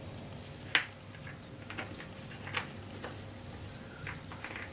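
A few sharp handling clicks of small metal screws and a plastic belt clip knocking against a Kydex holster shell as the clip is fitted. The loudest click comes about a second in and another near three seconds, over a faint steady hum.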